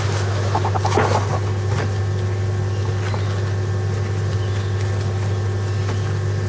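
Month-old Senegal parrot chicks giving a brief burst of rapid chattering calls about a second in, ending in a sharp click; a steady low hum runs underneath.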